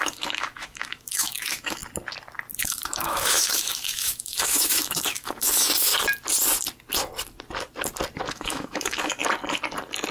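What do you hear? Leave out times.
Close-miked eating of Korean sauced fried chicken (yangnyeom chicken): crisp crunching bites into the coated drumstick and steady chewing.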